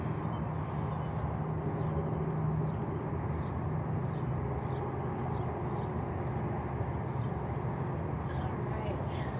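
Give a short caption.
Steady outdoor background noise with a low hum, holding at an even level throughout.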